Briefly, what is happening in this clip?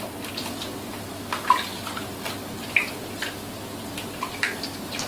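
Soapy bathwater splashing and dripping as hands scoop it over a guinea pig in a small basin: faint, irregular small splashes and drips.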